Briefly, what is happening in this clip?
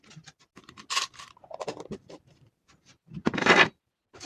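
Foil blister packs crackling and crinkling as capsules are pushed out of them, with capsules clicking and rattling against a ceramic bowl and a clear plastic container.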